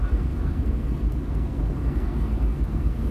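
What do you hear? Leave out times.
Car driving through city traffic: a steady low rumble of engine and road, with car horns tooting.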